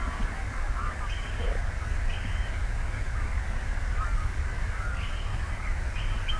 workum: suderseleane - the city, the country & me: birds, frogs, insects
birds of the nearby bird sanctuary, frogs, insects, me
the city, the county & me: june 12, 2014
Workum, The Netherlands